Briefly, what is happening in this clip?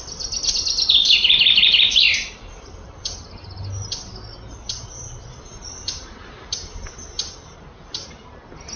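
A bird singing.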